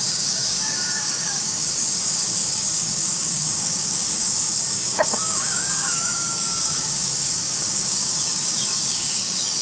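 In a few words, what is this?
bird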